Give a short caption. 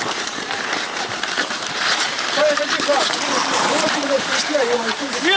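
Ice hockey play on an outdoor rink: skate blades scraping and carving the ice, with scattered clacks of sticks and puck, and players shouting.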